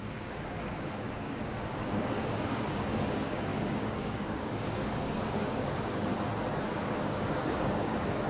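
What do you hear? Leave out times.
Ocean surf breaking and washing up a beach: a steady rush that swells and eases slowly.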